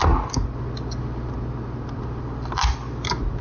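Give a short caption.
Scattered short crackles and clicks as cells of EPP foam, loosened by a scalpel grid, are picked and torn out with a small pointed tool, over a faint steady hum.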